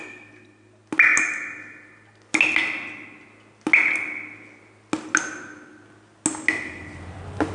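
A sharp ringing ping, struck twice in quick succession, repeats about every second and a quarter, six times, each ring fading over about a second. A low hum comes in near the end.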